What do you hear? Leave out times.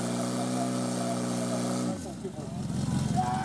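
Portable fire pump's small petrol engine running steadily.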